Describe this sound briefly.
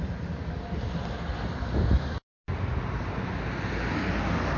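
Street traffic: a small delivery van driving past, over a steady low rumble of wind on the microphone.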